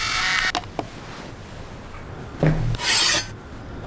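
A clock radio's alarm sound is cut off by a press on its button, with a click less than a second in. Later there is a thump, then a short rasping noise.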